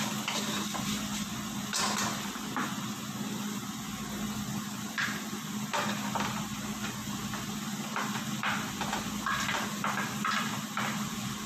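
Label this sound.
frying pan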